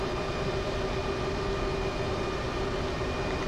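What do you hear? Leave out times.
Steady machine hum holding a constant pitch throughout.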